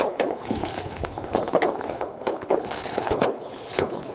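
Aerial fireworks display going off in a dense, irregular run of bangs and crackles.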